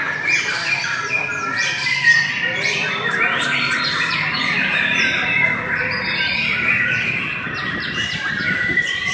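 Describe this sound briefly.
White-rumped shama singing hard, a continuous stream of quick, varied whistles and chattering notes.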